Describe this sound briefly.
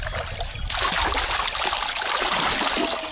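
Water splashing and trickling.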